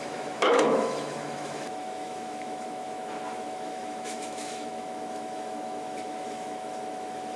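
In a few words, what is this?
kitchen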